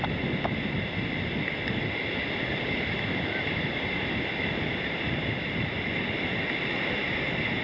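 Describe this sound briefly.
Steady wind noise on the microphone over ocean surf washing up the beach.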